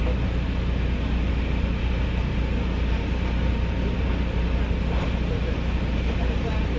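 A car idling, heard from inside the cabin: a steady low rumble with an even hiss over it.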